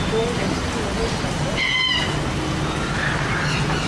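A single short, clear bird call with a slight waver, about halfway through, over faint background chirping and distant voices.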